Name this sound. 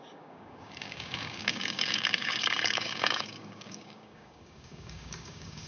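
pouring water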